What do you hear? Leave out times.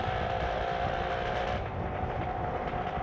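Superbike engine running on the move.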